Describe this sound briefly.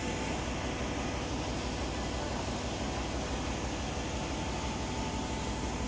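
Steady drone of a ship's engine room.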